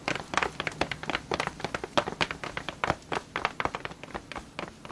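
Footsteps of several people walking down stone stairs, a quick, uneven run of sharp steps that thins out to fewer steps after about four seconds.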